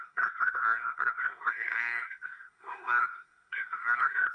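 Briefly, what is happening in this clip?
Speech only: a man talking in an interview, played back through a computer's speaker and sounding thin and narrow.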